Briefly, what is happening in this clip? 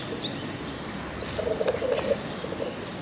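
Small birds chirping.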